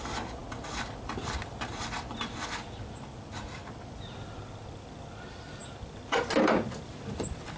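Old boat ignition switch being unscrewed by hand and pulled out of its fiberglass console: light clicks and scrapes for the first few seconds, then a louder short clatter about six and a half seconds in as the switch comes out of its hole.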